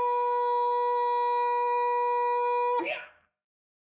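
A single long, steady wind-instrument note, held level at one pitch for about three seconds, then cut off abruptly.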